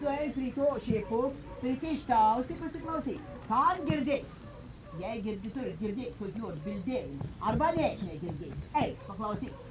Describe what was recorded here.
The celebration of new boat launching.